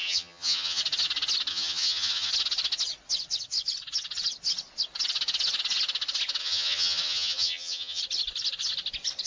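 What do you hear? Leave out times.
Eurasian tree sparrows chirping in a loud, dense, unbroken chorus.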